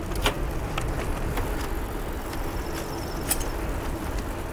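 Bicycle rolling along a paved road, with wind rumbling on the microphone over steady tyre and drivetrain noise, and a few short sharp clicks.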